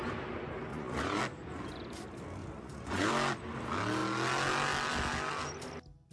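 Monster truck's supercharged V8 engine revving up and down several times as the truck drives across the arena dirt. It dies away near the end.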